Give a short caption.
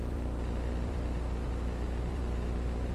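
Steady low hum and hiss of room tone with mains hum, without change or other events.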